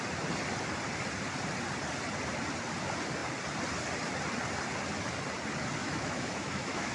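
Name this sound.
waterfall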